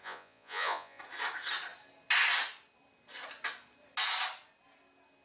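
African grey parrot making a run of six short, raspy hissing noises, each about half a second long, with brief gaps between them.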